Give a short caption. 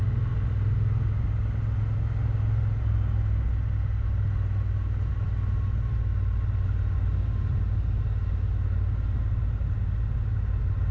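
Motorcycle engine heard from on the moving bike, cruising steadily under a heavy low rumble of wind and road.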